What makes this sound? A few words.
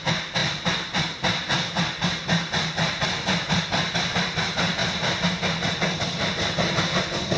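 steam train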